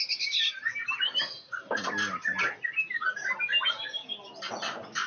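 Songbirds calling: a busy string of short whistled chirps, some sliding up or down, with harsh rasping calls mixed in.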